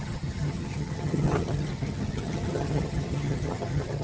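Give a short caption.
Wind buffeting the microphone, a steady low rumble.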